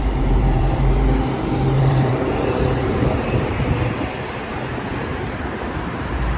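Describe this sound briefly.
Road traffic on a busy multi-lane city street: steady engine and tyre noise.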